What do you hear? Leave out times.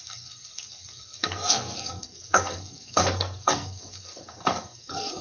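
Cauliflower fry being stirred in an aluminium kadai.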